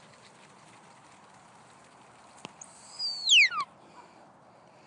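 Sheepdog handler's whistle command: about three seconds in, a loud high note held briefly, then sliding steeply down, with breathy hiss on top.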